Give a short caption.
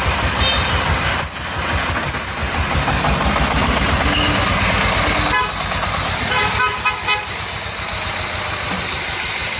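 A công nông's 24 hp single-cylinder diesel engine chugging with an even low beat as the truck pulls away.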